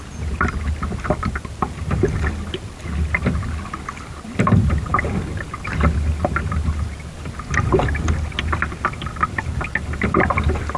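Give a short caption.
Kayak paddle blades dipping and pulling through calm sea water, faint.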